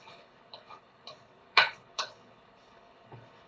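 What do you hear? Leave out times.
A dozen or so short clicks and light knocks, spaced unevenly.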